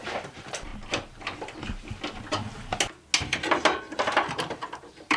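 Electrical wire being worked by hand into a metal breaker panel box: irregular clicks, scrapes and rustles of wire against the box.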